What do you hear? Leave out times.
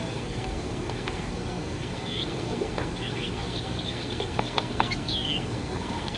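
Wild birds calling: scattered high chirps and trills.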